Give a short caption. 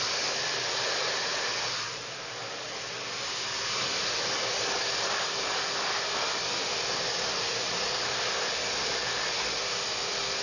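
Handheld hair dryer blowing steadily close to the head while a man's permed hair is blow-dried into shape, a steady hum under the rush of air.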